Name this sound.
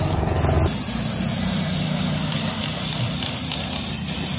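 spray can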